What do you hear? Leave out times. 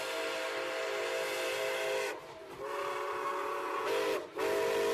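Steam locomotive chime whistle blowing four blasts over a hiss of steam.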